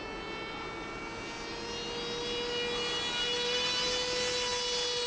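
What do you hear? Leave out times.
Z84 flying wing's battery-powered electric motor and propeller whining in flight, growing louder as it flies past.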